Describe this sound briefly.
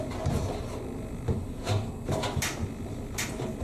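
Irregular sharp clicks and knocks, about eight of them, from plastic drum paddles being handled and clipped onto a washing machine's steel drum.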